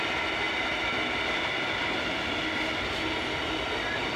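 Freight train of rail tank wagons rolling past close by: a steady rush of wheel-on-rail noise with a faint high ringing.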